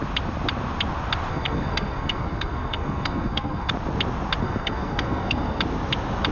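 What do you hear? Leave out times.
Steady road and engine noise of a car driving at expressway speed.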